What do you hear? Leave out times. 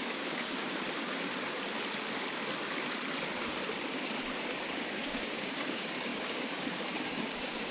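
Fast-flowing creek, swollen after rain, rushing over rocks and out of culvert pipes: a steady rush of water.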